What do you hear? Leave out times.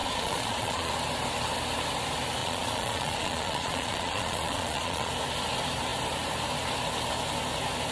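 Orange juice and beef sizzling in a hot non-stick skillet as orange halves are squeezed over it by hand.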